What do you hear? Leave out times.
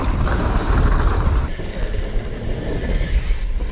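Wind rushing over a GoPro's microphone mixed with the rumble of knobbly tyres on a dry dirt trail and rattling from a full-suspension mountain bike descending at speed.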